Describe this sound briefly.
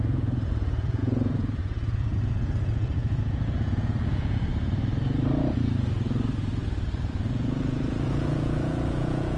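ATV engine running under way on a trail ride, a steady drone whose pitch rises and falls several times as the throttle opens and closes.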